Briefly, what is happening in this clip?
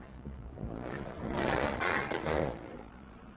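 Hydraulic scrap shear-baler lid closing down on a fork truck, the truck's steel frame crumpling under it in repeated bursts of bangs, cracks and creaks over a steady machine hum.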